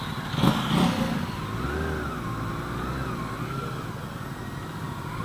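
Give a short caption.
BMW K1600 GT inline-six engine running under way.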